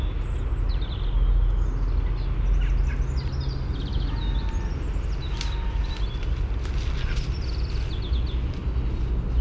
High St N, Dunstable, UK - Houghton Regis Chalk Pit ... west reedbed ...
Houghton Regis Chalk Pit soundscape ... west reedbed ... parabolic on tripod to minidisk ... bird calls from carrion crow ... jackdaw ... robin ... corn bunting ... water rail ... reed bunting ... moorhen ...snipe ... lots of traffic noise ... just a note ... although man made ... this was once the only site in southern England where water stood on chalk ... it was an SSI ... sadly no more ...